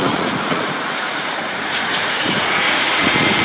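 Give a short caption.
Iveco Daily ambulance driving past, its engine and tyre noise easing off as it moves away, with wind on the microphone.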